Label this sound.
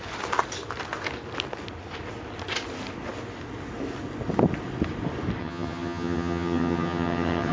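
train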